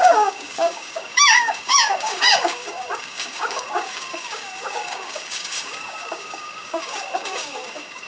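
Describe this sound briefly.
Three-week-old White Swiss Shepherd puppies crying with high, arching yelps: hungry pups calling for their mother to feed them.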